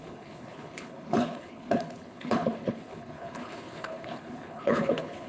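Fish pieces being mixed by hand with spice paste in an aluminium pot: wet squelching, with several sharp knocks as hand and fish strike the pot, the first about a second in and a cluster near the end.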